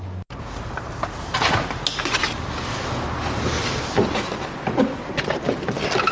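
Plastic engine splash shield being handled and pushed into place in a car's wheel arch: irregular rustling scrapes, clicks and light knocks of plastic against the body, thickest in the second half, over a faint steady low hum.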